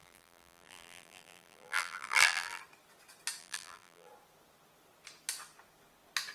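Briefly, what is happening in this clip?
A steel engineer's square knocking and sliding against an aluminium sheet while a scriber scratches lines along its edge. Short metallic clinks and scrapes come in a few clusters.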